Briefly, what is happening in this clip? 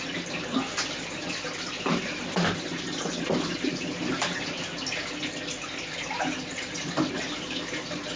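Water trickling in a reef aquarium: a steady hiss with irregular drips and bubbly plops.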